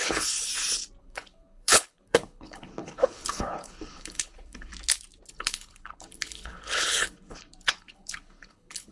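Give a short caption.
Close-miked eating of spicy marinated raw crab (yangnyeom gejang): crab shell cracking and crunching in many sharp clicks, with wet squishing of the sauced meat.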